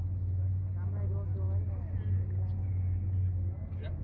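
Engine of a historic military vehicle running steadily with a deep hum, heard from inside its cab.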